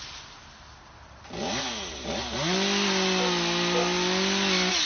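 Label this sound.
chainsaw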